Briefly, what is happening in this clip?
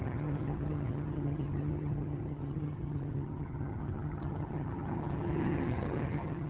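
City street traffic.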